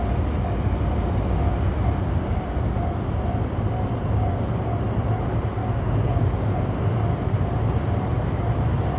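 Night-time outdoor ambience: a steady chorus of chirping insects, crickets, with a faint repeating high note and a low steady rumble underneath.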